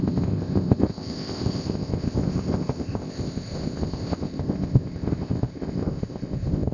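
Wind buffeting the microphone as a gusty low rumble, over the steady hum of a fishing boat's engine running.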